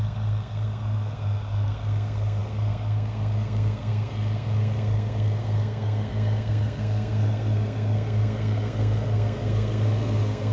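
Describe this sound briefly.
Massey Ferguson 6180 tractor's six-cylinder diesel running through a straight-pipe exhaust under mowing load, with a deep pulsing drone.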